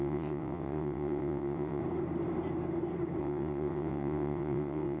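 Steady drone of a Boeing 737-800's CFM56-7B turbofan engines in flight, heard inside the cabin, with a strong low hum.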